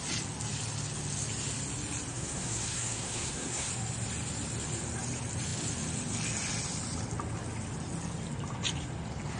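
Water hissing steadily from a garden hose's fan-spray nozzle and splashing onto wet brick paving and a shrub, over a steady low rumble. A single sharp click comes about eight and a half seconds in.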